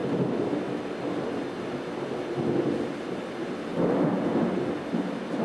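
Thunder rolling in long rumbles over steady rain, swelling again about three and a half seconds in.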